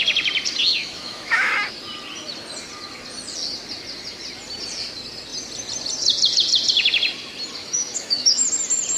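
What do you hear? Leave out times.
Forest ambience of several birds singing.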